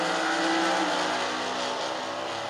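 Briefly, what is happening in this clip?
Two Super Stock drag cars' engines running at the starting line.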